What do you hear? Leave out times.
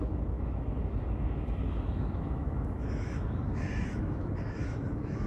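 Crows cawing.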